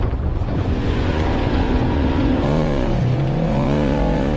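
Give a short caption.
Polaris General 4 1000's parallel-twin engine running through an HMF Titan dual full exhaust on the move.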